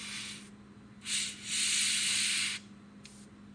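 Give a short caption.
Airbrush spraying paint in short trigger bursts.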